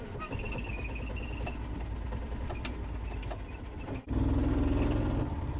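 Yamaha golf cart running as it rolls over rough ground, a steady low rumble with a few rattles. A little past halfway the sound dips for a moment, then comes back as a louder, steadier hum.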